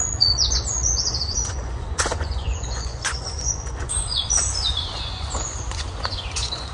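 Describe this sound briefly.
Small songbirds singing: runs of quick high chirps that step down in pitch, repeated several times, over a steady low rumble.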